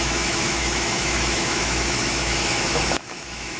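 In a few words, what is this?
machinery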